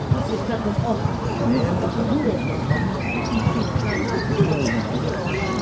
Strzeszyn, Poznan outskirts, lake pier - sunday sunbathers
a bunch of people relaxing on the pier. bikes ticking. train passing in the distance - its vast swoosh is very characteristic for that place. swallows chasing each other under the pier.
województwo wielkopolskie, Polska, European Union, 4 May 2013, 12:45